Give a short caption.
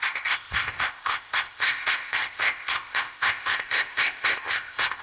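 Hand-twisted salt grinder grinding salt crystals.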